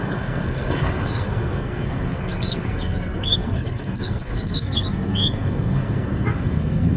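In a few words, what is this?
white-eye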